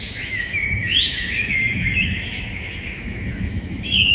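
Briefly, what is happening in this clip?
Several songbirds singing and calling at once, short chirps and trills overlapping without a break, over a low steady rumble of outdoor background noise.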